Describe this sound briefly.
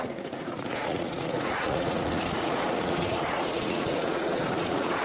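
Skateboard wheels rolling over asphalt, a steady rough rolling noise.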